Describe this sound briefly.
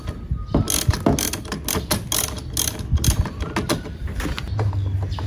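Hand ratchet wrench clicking in short irregular runs, with metal clinks, as it turns a nut on a car battery terminal.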